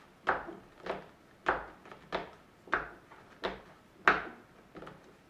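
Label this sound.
wooden trim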